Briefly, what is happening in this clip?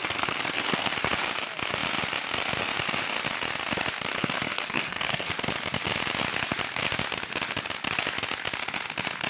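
A crackling firework spraying sparks: a dense, unbroken run of rapid pops and crackles over a steady hiss.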